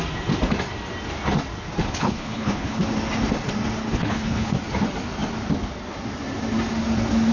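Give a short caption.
Mainline electric multiple unit (MEMU) train running past.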